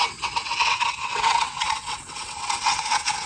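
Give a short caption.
Metal screwdriver tip scraping and tapping along the edge of a VR6 flywheel and its ring gear: a run of irregular small scratches and clicks.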